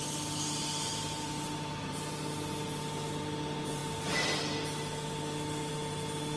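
Hydraulic power unit of an ENERPAT two-ram aluminium can baler, its electric motor and pump running with a steady hum. A short hiss comes about four and a half seconds in.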